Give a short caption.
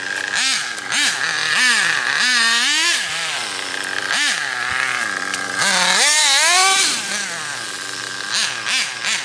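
OFNA Ultra LX Comp 1/8-scale nitro RC buggy's small glow engine revving up and down as it is driven, its whine rising and falling over and over.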